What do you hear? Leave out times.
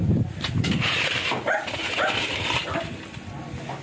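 A dog barking a few times in short yelps.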